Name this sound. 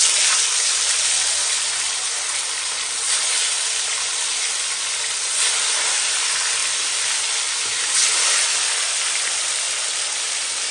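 frying oil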